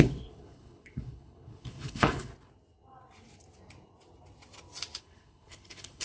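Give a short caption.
Kitchen knife cutting through an apple and striking the cutting board.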